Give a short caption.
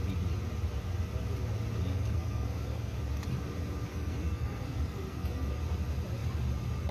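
Steady low rumble and hum inside the cabin of a CRJ900 airliner on the ground before departure.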